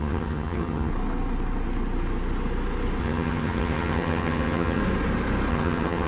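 Dynapac CC522 tandem asphalt roller's diesel engine running steadily as the roller moves over fresh asphalt, an even, unbroken engine hum that comes in suddenly at the start.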